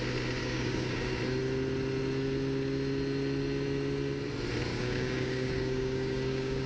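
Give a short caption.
Minarelli two-stroke scooter engine running on the road at part throttle, its note shifting up and down several times as the throttle changes, with a high-pitched rattling, ticking ping at times: spark knock (detonation).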